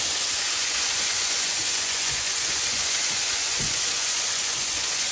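Broccoli florets sizzling in oil in a non-stick frying pan: a steady, even hiss.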